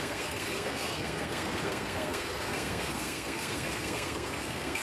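Short-line freight train rolling along a branch-line track: a steady rumble and rattle of wheels on rail.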